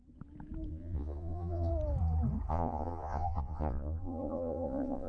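Muffled underwater sound of a child swimming and blowing bubbles, heard below the surface of a pool: a low rumble of water with wavering, hum-like tones that bend up and down. It starts faint and grows louder about half a second in.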